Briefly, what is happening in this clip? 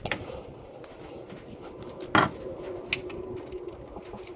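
Irregular small clicks and taps of hands handling plastic rudder hardware and a wire pushrod on a wooden workbench.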